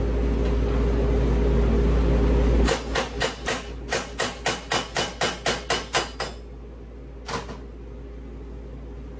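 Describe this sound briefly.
Hammer blows on the steel shaft of a mower deck spindle assembly, driving the shaft out of its bearing housing.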